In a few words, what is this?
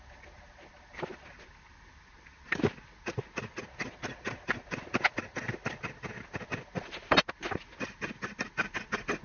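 pencil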